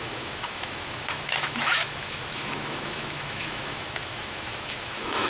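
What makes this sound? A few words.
phone handling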